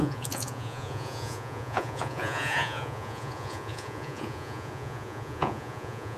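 Bathroom sink tap running and water dripping as a mug is filled, with a few sharp knocks and a steady low hum underneath.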